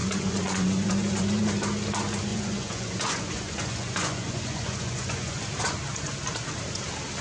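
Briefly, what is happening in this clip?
Steady outdoor background noise.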